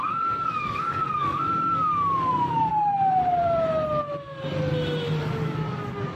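Police vehicle siren sounding one wail: the pitch rises quickly at the start, holds high with a couple of brief dips, then falls slowly over about four seconds and fades out near the end.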